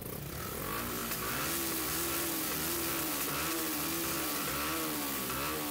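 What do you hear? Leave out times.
Yamaha YZF-R125 single-cylinder four-stroke with an aftermarket Mivv GP exhaust, idling.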